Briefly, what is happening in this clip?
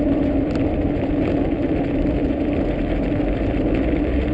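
Dog scooter rolling steadily along a snow-covered paved trail behind its dog team: a continuous tyre rumble with a steady hum.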